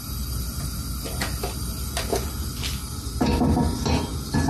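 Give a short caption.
Light knocks and clicks from a plastic jug of cooking oil being handled, set down and capped, over a faint steady background.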